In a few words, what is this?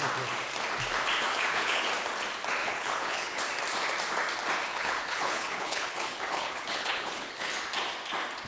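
applause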